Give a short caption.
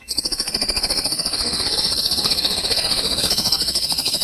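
Ashy drongo singing a fast rolling trill (the 'roll tembak' prized by bird-keepers).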